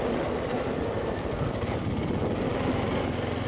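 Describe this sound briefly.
ATV engine running hard and revving up and down, under heavy wind rush on a helmet-mounted microphone.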